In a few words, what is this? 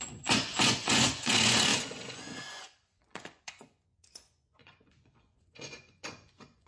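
impact wrench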